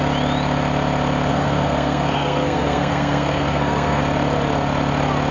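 Fire truck engine idling steadily, heard up close.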